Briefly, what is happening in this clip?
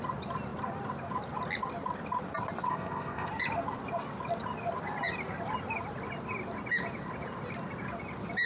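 Birds calling.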